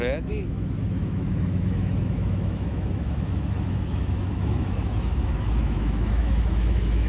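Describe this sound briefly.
Classic American muscle-car engines idling and rumbling low and steady as the cars roll past one after another at walking pace.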